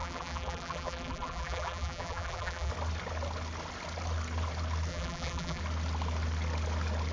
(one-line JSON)
{"title": "池南路5段, Shoufeng Township - In the next breeding pond", "date": "2014-08-28 11:24:00", "description": "In the next breeding pond, Traffic Sound, Hot weather\nZoom H2n MS+XY", "latitude": "23.90", "longitude": "121.51", "altitude": "108", "timezone": "Asia/Taipei"}